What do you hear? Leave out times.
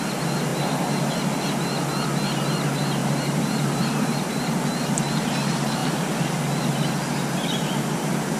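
A small animal calling outdoors.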